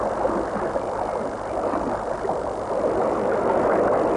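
Steady, muffled rushing of river water heard underwater, an even wash of sound without distinct splashes or clicks.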